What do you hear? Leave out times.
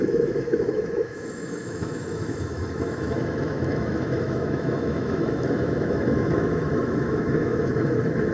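Scuba diver breathing through a regulator underwater.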